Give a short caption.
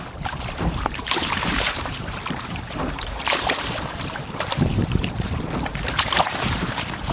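Strong wind buffeting the microphone on the bow of a surfski, with choppy water rushing and splashing against the hull.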